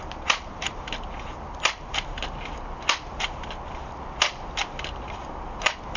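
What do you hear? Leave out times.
Crosman M417 multi-pump .177 air rifle being shot.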